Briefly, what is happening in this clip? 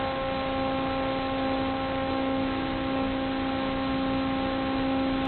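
Steady electrical hum with a few higher whining overtones over an even hiss, unchanging: electrical noise on the inspection camera's recording rather than any sound from the duct.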